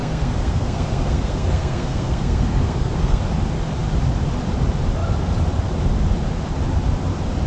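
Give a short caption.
Steady outdoor background noise: an even rushing hiss, heaviest in the low end, with no distinct events.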